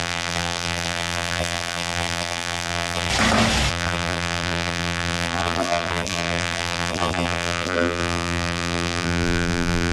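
Chicken pieces frying in hot oil in a kadai, a steady sizzle as they are stirred with a steel spoon. In the second half come a few sharp clinks and knocks of the metal spoon and utensils, and the sizzle is fainter near the end.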